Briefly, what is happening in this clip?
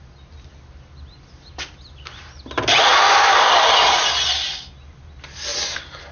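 Electric drill boring holes.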